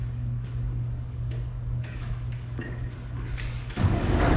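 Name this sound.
garage door opener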